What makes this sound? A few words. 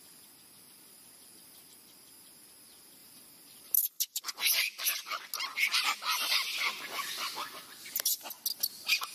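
monkey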